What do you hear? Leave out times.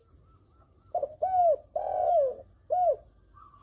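Spotted dove cooing.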